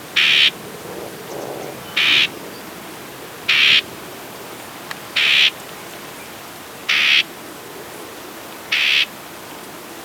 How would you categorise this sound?
Soundscapes > Nature